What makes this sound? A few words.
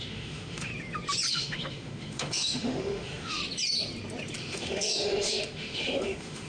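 chicken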